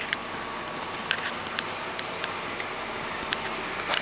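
Scattered light clicks and scuffs at uneven intervals over a steady background hum: footsteps on concrete and handling of a handheld camera.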